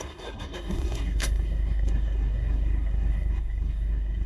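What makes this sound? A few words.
diesel engine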